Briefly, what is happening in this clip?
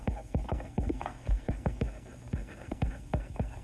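Stylus tapping and scratching on a tablet screen while words are handwritten.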